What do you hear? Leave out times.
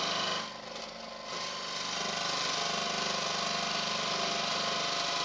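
Proxxon DSH scroll saw running, its blade cutting 2 mm aluminium sheet: a loud, steady mechanical noise with a high ring in it, dipping briefly several times as the cut eases.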